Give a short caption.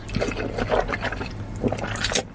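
Close-up slurping and wet chewing of wide flat noodles in sesame sauce, in irregular short bursts with sharp clicks of the mouth.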